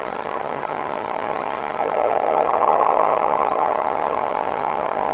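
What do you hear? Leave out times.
Freight train hauled by ÖBB electric locomotives approaching on the curving track, a steady rumble that slowly grows.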